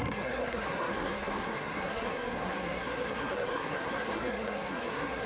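A brief rush of wind on the microphone cuts off abruptly. A steady mechanical rush with a faint constant hum follows: the ship's ventilation and machinery droning inside its empty vehicle deck.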